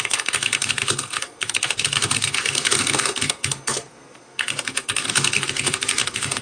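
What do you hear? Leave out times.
Typing on a Vortex Pok3r 60% mechanical keyboard with Cherry MX Black linear switches. A few separate keystrokes come first.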